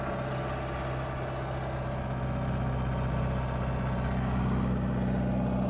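Cummins 4BT four-cylinder turbo diesel in a Ford F-350 pickup running under way, heard from inside the cab. Steady running that grows a little louder about halfway through.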